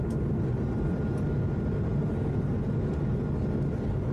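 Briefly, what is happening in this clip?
Steady cabin noise of an Airbus A220-300 in flight, a loud, even rumble of its engines and airflow with a faint steady whine above it. A few light clicks from magazine pages being turned.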